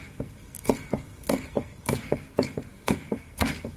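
Cleaver chopping garlic and red chili on a round wooden chopping board: a steady run of knocks, about three or four a second, alternating louder and softer strokes.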